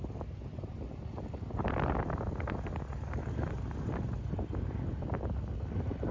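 Wind buffeting the microphone in gusts, louder from about one and a half seconds in, over the low rumble of a UPS Boeing 747's four jet engines as it taxis past; a faint steady whine comes in near the end.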